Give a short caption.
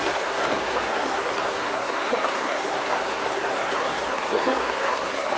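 Shallow river flowing steadily over a rocky cobble bed: a continuous rush of moving water, with a few brief clicks.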